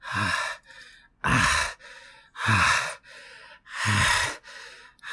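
Exaggerated 'demonic' vocal retching by a person: five harsh dry heaves about a second apart, each dropping low in pitch, with a quieter gasping breath after each one.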